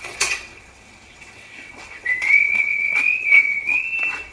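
A person whistling a few wavering notes for about two seconds, starting about halfway in. Under it come repeated knocks and scrapes of a wooden spoon stirring salsa in a stone molcajete.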